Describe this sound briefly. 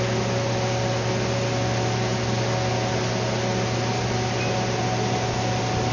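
Steady hum of an industrial rotary drum filter and its plant machinery running, with a strong low drone and a few higher steady tones. Several short bursts of hiss break in.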